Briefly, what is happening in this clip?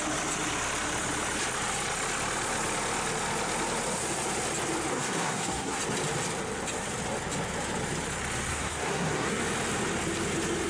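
Zetor tractor's four-cylinder diesel engine running steadily as the tractor drives.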